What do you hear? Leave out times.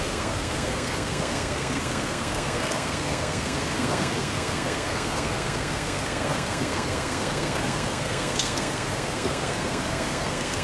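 Heavy rain from an approaching typhoon falling steadily, a constant hiss of drops, with a couple of faint ticks.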